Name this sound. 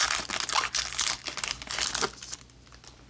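card pack wrapper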